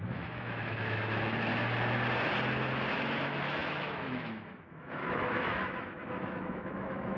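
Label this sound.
car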